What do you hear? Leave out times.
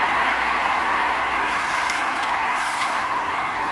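Tractor engine running steadily, driving the hydraulics of a round-bale wrapper as it turns a haylage bale and winds stretch film onto it.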